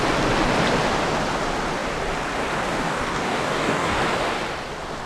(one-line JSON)
{"title": "Colleville-Montgomery, France - Colleville 's beach", "date": "2016-05-01 16:49:00", "description": "Little waves in front on the sea, calm weather, Colleville-Montgomery, Normandie, France with Zoom H6", "latitude": "49.29", "longitude": "-0.29", "timezone": "Europe/Paris"}